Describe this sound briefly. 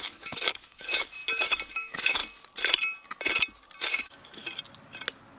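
A serrated metal hand digging trowel raking and chopping through hard-packed, debris-filled dirt, with a quick run of scrapes and clinks as the blade strikes hard bits in the soil.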